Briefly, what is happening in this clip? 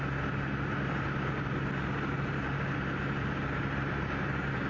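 Helicopter in level flight heard from inside the cabin: a steady, loud drone of engine and rotor with a constant low hum.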